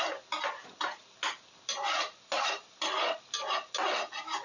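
Metal spatula scraping and knocking against a tilted frying pan, a dozen or so quick strokes about two to three a second with a few sharp clinks, scraping the last oil down so it drips out. Saba banana wedges sizzle faintly in the oil of another pan.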